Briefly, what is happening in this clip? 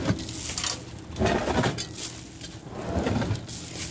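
Irregular scraping and knocking as caked, spoiled corn is cleared by hand from the bottom of a grain dryer. A faint steady hum runs underneath.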